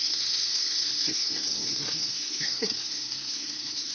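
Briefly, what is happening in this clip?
Food frying in hot oil in a cast iron skillet, with a steady sizzle. A spoon stirs and scrapes thick macaroni and cheese in a metal pan, with small clicks, over a steady low hum.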